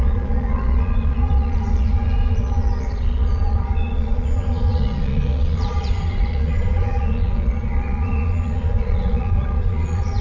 Park Górnik, Oświęcimska, Siemianowice Śląskie - church bells, park ambience
churchbells heard in Park Górnik, park ambience, distant rush hur traffic drone
(Sony PCM D50, DPA4060)